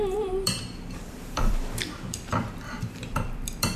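A woman's short wavering hum while eating with her mouth full. It is followed by a handful of scattered sharp clicks and taps of chopsticks against a plate and bowls.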